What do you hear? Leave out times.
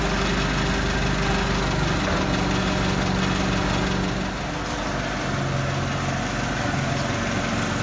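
Propane-fuelled Nissan forklift's engine running steadily.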